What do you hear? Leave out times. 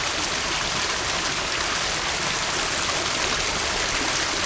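Pond waterfall running steadily: water spilling down several small rock cascades into a pond, fed by a pump moving about 4,000 gallons an hour, a continuous splashing rush.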